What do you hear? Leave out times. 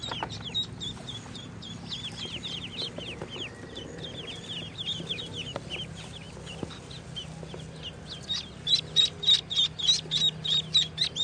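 Newly hatched ducklings peeping.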